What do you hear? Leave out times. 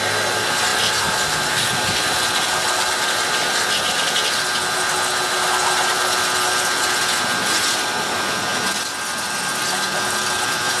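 A handheld power tool running steadily.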